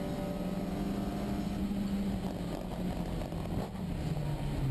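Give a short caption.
Ford Fiesta race car's four-cylinder engine heard from inside the cabin at racing speed, its note climbing and falling with throttle and gear changes.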